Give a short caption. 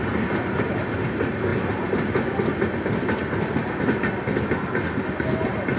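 LHB passenger coaches of the Goa Express running past on the track: a steady rumble and clatter of wheels over the rails.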